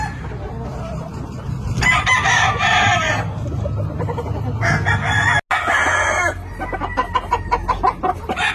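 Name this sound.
rooster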